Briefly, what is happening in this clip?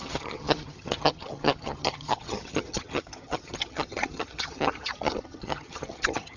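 Eating yukgaejang cup noodles: chewing and crunching, with many short, irregular clicks and scrapes throughout.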